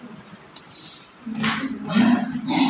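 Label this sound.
voice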